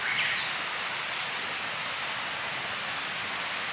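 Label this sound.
outdoor ambience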